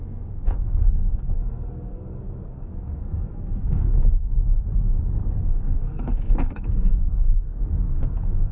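Car driving, heard from inside the cabin: a steady low rumble of engine and road noise that grows louder as the car picks up speed, with a few short knocks or rattles.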